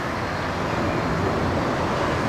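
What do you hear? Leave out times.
Steady outdoor street background noise: an even, low rushing with no distinct events.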